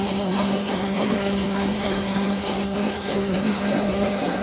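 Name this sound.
CNC mill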